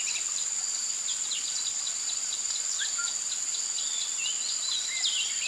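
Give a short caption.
Steady, high-pitched drone of insects such as crickets or cicadas.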